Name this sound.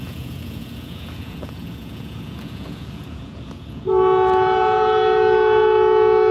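train horn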